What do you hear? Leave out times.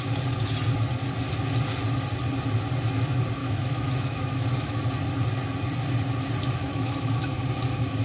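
Food frying in butter in a frying pan, with a steady sizzle.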